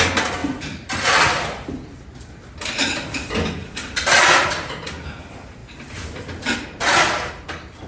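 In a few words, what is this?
shovel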